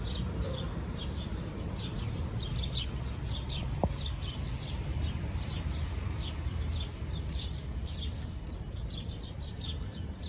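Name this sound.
bird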